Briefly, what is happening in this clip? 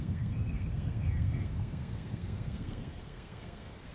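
Steady rain falling on tropical foliage.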